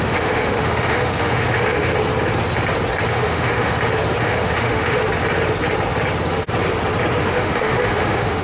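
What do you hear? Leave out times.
Brand-new Predator 212cc single-cylinder engine running on its stock muffler, its level shifting as the throttle is worked.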